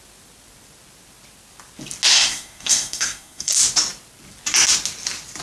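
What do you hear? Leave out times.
Pigment slime made from white glue and activator, kneaded and pulled by hand.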